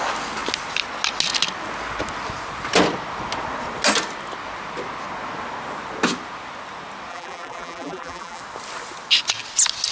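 Scattered clicks and clunks from a 2013 Kia Picanto's bonnet being released and lifted, over a steady outdoor background hiss; the loudest knocks come about two and a half and three and a half seconds in. A few handling knocks follow near the end as the camera is picked up.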